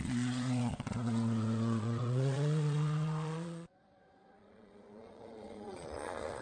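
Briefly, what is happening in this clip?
Rally cars on test stages driven hard past the spectators, engines running at high revs, the pitch climbing and dropping sharply with each gear change. The sound cuts abruptly from one car to another a few times.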